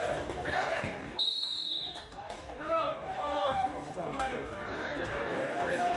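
Men's voices shouting during a kabaddi raid, with one short, high, steady whistle blast about a second in, typical of the referee's whistle stopping play as a point is scored.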